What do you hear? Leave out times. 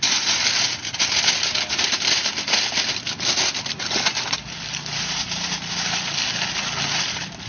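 Aluminium foil crinkling and rustling as it is folded and pressed by hand around a whole fish.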